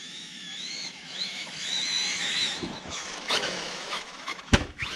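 Brushless electric motor of a 6S RC monster truck whining, its pitch rising and falling with the throttle. Near the end a single sharp thud as the truck comes down from a jump.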